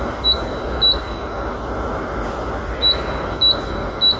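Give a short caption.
Toyota 6-FB forklift dashboard display beeping at each button press.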